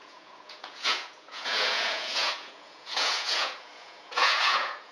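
Tape along the edge of a bathtub being rubbed and pressed down by hand, in four scraping strokes, the second the longest.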